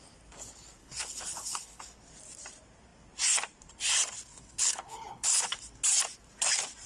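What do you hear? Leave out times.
A sharp 5Cr15 stainless-steel knife blade slicing thin strips off the edge of a sheet of paper, each cut a quick hissing swish.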